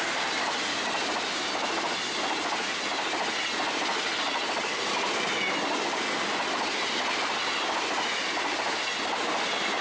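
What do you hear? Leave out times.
Venice Simplon-Orient-Express coaches, hauled by a Trenitalia E402B electric locomotive, passing along the track.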